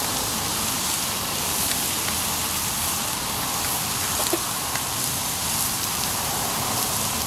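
Whiting and salmon fillets sizzling steadily in oil on a hot propane flat-top griddle, with a couple of small pops of spattering fat around the middle.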